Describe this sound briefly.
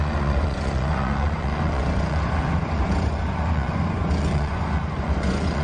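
High-performance car engines running, with a steady engine note through most of the clip.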